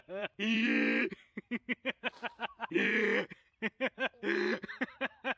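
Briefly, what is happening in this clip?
A man laughing hard: quick repeated bursts of laughter, broken by a few longer drawn-out cries.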